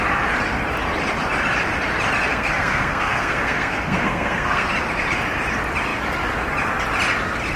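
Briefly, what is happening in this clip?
A large flock of rooks and crows circling over their winter roost, many birds calling at once in a dense, steady chorus of overlapping caws.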